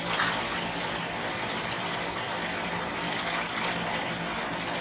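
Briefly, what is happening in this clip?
Car engine idling steadily.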